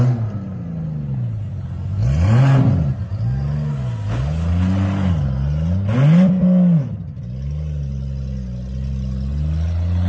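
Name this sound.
car engine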